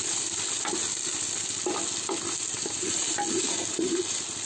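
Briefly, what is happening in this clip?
Chopped shallots sizzling steadily in hot coconut oil in a clay pot, with scattered knocks and scrapes of a wooden spatula against the pot as they are stirred.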